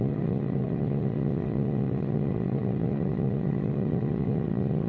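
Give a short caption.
Motorcycle engine heard from a camera mounted on the bike, accelerating hard through the gears: the pitch rises in sweep after sweep.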